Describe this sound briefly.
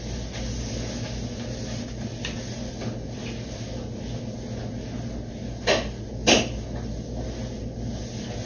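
Steady low hum of an office room, broken by a few sharp knocks.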